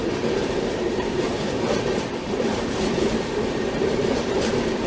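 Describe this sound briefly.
Passenger train running on rails while another train's coaches pass close alongside on the next track: steady rumble and wheel clatter with a steady hum underneath.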